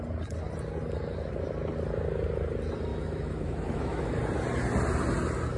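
Steady rumble of wind buffeting the microphone, with a low hum underneath, during a ride along a city sidewalk.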